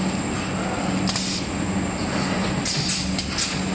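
Automatic rigid box assembling machine running: a steady machine hum, broken by short air hisses from its pneumatic actuators about a second in and again near three seconds.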